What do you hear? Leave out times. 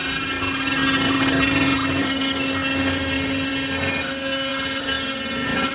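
CNC router spindle running at a steady high speed, its bit carving a block of white foam: a constant whine with many overtones that swells and eases slightly in loudness as the cut goes on.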